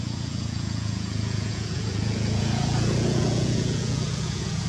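A motor vehicle's engine running steadily, getting louder about two to three seconds in.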